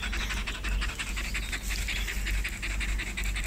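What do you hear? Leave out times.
Kerry Blue Terrier panting rapidly and steadily close to the microphone.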